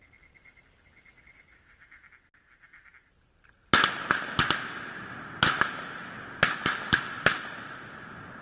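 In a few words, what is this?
shotgun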